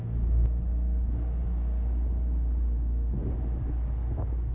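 Small fishing boat's outboard motor running steadily under way, a low, even drone. There is a brief click about half a second in.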